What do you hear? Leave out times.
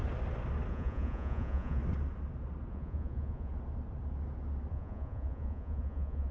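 Semi truck's diesel engine running as the truck rolls slowly, a steady deep drone with a strong hum.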